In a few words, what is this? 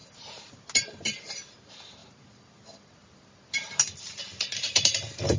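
cone spanner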